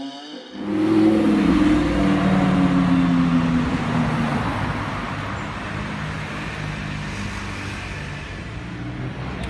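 A brief rising tone under the opening, then about half a second in, car engine noise on a city street starts suddenly. Its pitch slowly falls over the next few seconds and it settles into steadier, quieter traffic noise.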